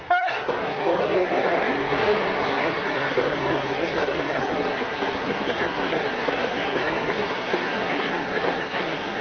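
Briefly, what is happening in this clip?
SŽ class 342 electric locomotive hauling RegioJet passenger coaches past at speed.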